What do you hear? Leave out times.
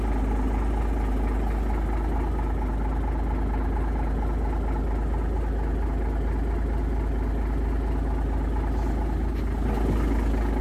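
Cummins diesel engine of a Sisu SM 300 truck idling steadily.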